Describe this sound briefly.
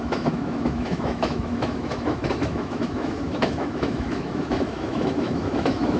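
Passenger train running, heard from the side of a carriage: a steady rumble with frequent wheel clicks over the rail joints.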